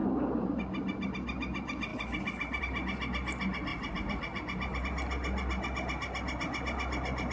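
Woodpecker on a chimney cap giving a long, rapid, even series of ringing notes, starting about half a second in and lasting about seven seconds.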